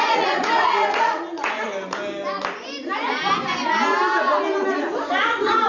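A group clapping in a steady rhythm, about three claps a second, while voices sing along. The clapping fades out about two and a half seconds in, and several voices shout together.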